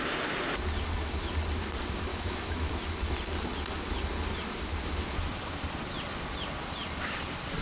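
Outdoor ambience: a low wind rumble on the microphone for the first half, a run of short, high chirps from small creatures, and a couple of faint clicks.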